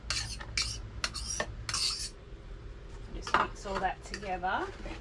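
Metal spoon scraping and tapping against a small bowl, knocking chopped onion and green chilli into a glass bowl of marinade. It makes a quick run of clinks and scrapes, about two a second, that stops about two and a half seconds in.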